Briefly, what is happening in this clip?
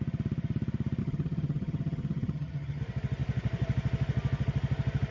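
Honda Vario 125 scooter's single-cylinder four-stroke engine running through a cheap aftermarket standard-style racing exhaust, idling steadily with a quick pulsing beat.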